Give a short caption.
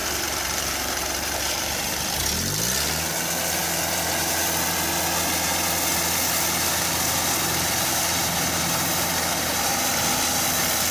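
Isuzu 93 diesel engine of a homemade tracked rice-hauling tractor running steadily.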